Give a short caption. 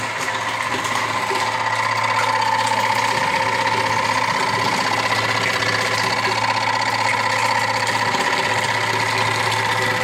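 Electric motor of a screw-type barrel pump running steadily, a continuous hum and whine made of several steady tones, as the pump draws a thick liquid out of the drum.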